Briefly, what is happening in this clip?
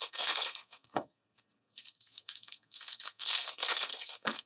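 Foil wrappers of 2017-18 Donruss basketball card packs being torn open and crinkled, one pack after another.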